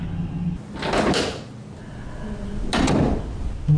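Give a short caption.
Toilet flushing.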